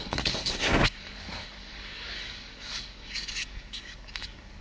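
A cat moving about in a cardboard box: a loud clatter of knocks and rustling in the first second, sharpest about a second in, then scattered light clicks and short rustles of cardboard.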